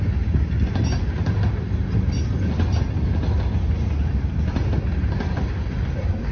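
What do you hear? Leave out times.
Norfolk Southern freight train rolling past: a steady low rumble of railcars with wheels clicking over the rail joints, and a few short high squeaks from the wheels.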